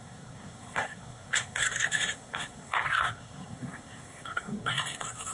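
A spoon scraping and clicking against a small plastic bowl while food is scooped out: a few short scrapes, with sharp clicks about a second in and again about three seconds in.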